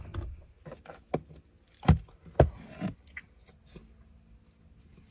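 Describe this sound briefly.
A person chewing and biting into pizza close to the microphone.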